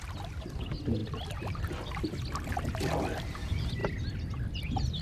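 Water splashing and trickling at the side of a boat as a hooked fish is brought in. Birds chirp near the end.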